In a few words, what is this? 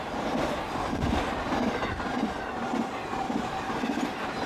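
freight train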